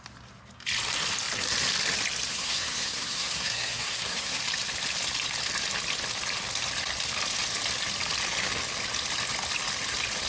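Engine coolant gushing out of the drain hole, splashing against a plastic mailer held as a splash guard and into a drain pan. The flow starts suddenly about half a second in as the drain nut comes out, surges briefly, then pours steadily.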